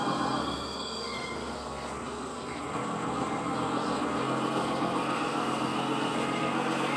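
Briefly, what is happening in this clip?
RC hydraulic wheel loader.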